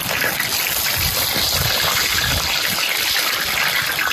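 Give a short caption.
Running water.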